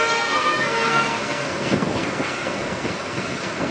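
Fire engine horn giving two steady blasts in the first second and a half, followed by the diesel engine running as the appliance pulls away.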